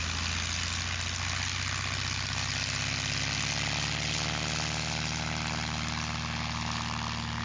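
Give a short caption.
Single-engine propeller tow plane running at takeoff power as the aerotow launch begins: a loud, steady engine-and-propeller drone.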